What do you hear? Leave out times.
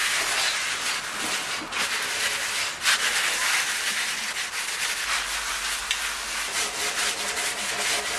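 Grout being rubbed and scrubbed across ceramic countertop tiles by hand: a steady gritty rubbing with a few light knocks.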